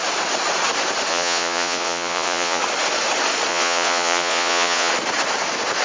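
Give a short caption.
Steady rush of water along the hull of a moving harbour ferry.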